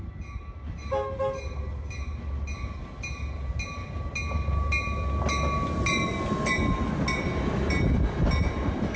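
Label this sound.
commuter train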